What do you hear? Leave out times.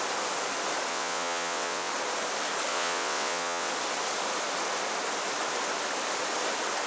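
Rushing whitewater of a fast mountain river running over rocks.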